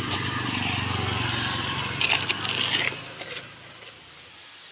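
A motorbike engine idling steadily, with some rustling and scraping over it. About three seconds in it gives way to quiet room tone, broken by a single short knock near the end.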